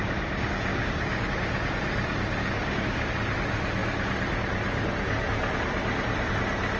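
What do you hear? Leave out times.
Band sawmill running steadily, its drive and blade turning over evenly while a large teak log is set on the carriage.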